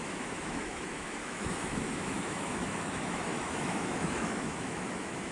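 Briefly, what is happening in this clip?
Sea surf washing onto the shore: a steady rushing noise that swells and eases slightly.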